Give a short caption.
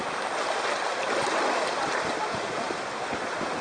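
Water rushing down an open Van Egdom waterslide flume as a rider slides through the bends, a steady wet rush.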